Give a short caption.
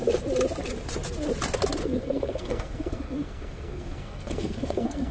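Domestic pigeons cooing softly in a loft.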